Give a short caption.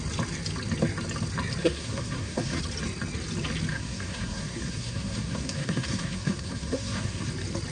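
Kitchen tap running steadily into a stainless steel sink, the stream splashing over a salmon fillet as hands rub and peel the skin off under the water, with a few small handling clicks.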